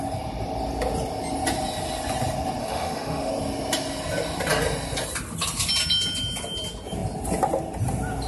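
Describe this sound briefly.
Reverse vending machine taking in plastic bottles one at a time: a short beep.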